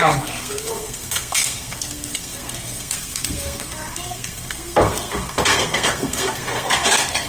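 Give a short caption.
Eggs sizzling in a frying pan while a spatula stirs them and knocks against the pan a few times.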